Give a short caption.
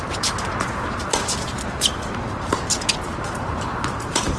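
Tennis rally.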